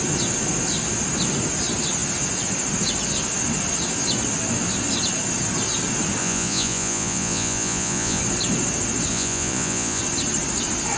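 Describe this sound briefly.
Crickets trilling in a steady, high-pitched chorus.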